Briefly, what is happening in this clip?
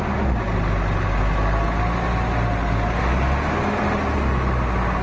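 Off-road cab-over truck's engine working hard as it crawls through deep mud.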